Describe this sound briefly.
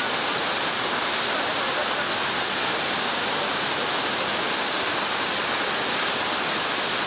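A tall waterfall, about 100 metres high, pouring onto rocks: a steady, loud rush of falling water heard close to its base.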